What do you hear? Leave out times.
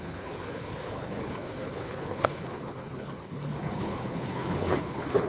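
A vehicle driving along a wet, muddy dirt road, its tyres splashing and churning through mud and water.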